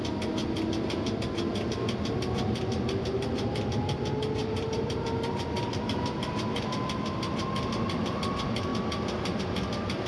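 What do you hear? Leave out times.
EP09 electric locomotive accelerating under power toward 160 km/h, heard inside the cab. The traction motors and gearing whine in several tones that climb slowly in pitch as speed builds, over a steady running rumble.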